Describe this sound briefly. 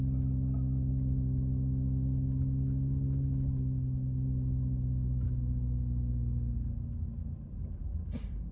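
Car engine heard from inside the cabin, pulling under load up a steep street.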